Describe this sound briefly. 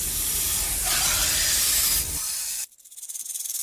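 Cobra hissing.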